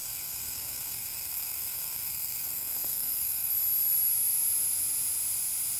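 Steady hiss of oxidizer venting from a hybrid rocket motor as it is filled from the supply tank, slowly growing louder, with a faint high whistle coming in about halfway through. It is the sound of a slow fill still under way.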